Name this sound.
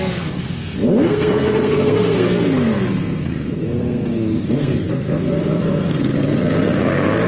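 motorcycle engine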